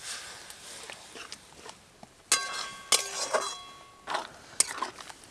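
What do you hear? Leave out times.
Metal spatula stirring and scraping masala in a metal kadai, striking the pan several times.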